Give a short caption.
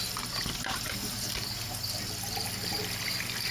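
Water trickling and draining through a PVC bell siphon in a gravel grow bed as the siphon pulls the flood level down, with a steady low hum underneath.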